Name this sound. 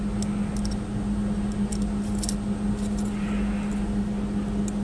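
circuit board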